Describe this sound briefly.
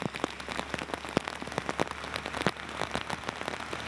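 Torrential rain pouring down.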